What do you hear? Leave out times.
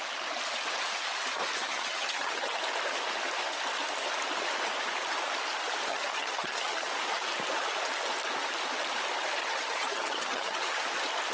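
Shallow mountain creek running over rocks, a steady rush of water.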